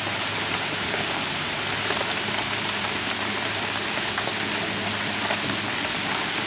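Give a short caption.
Steady rain falling on tents and leaves: an even wash of rain with many single drop hits heard through it.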